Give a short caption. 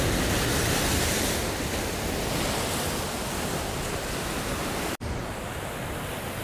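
Sea waves washing against a rocky shore.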